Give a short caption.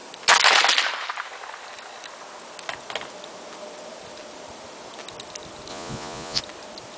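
A single rifle shot fired from a shooting bench.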